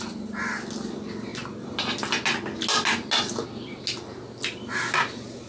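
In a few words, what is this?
bowl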